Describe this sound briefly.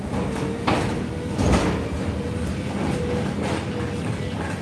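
Excavator working at a demolition site.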